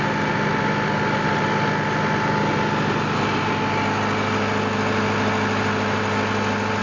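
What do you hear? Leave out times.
Freshly overhauled Perkins diesel tractor engine running steadily under load during a load test.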